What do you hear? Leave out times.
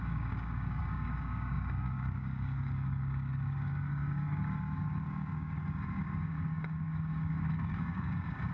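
Rans S-7S's Rotax 912 flat-four engine and propeller running at high power for the takeoff from a grass strip.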